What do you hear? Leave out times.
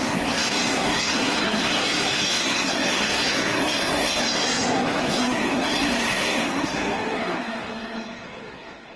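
A Class 56 diesel locomotive hauling a long train of hopper wagons past, growing steadily louder as it comes close.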